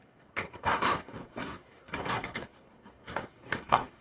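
A small cardboard box and paper cards handled by hand, with several short rustles and scrapes as the box is slid open.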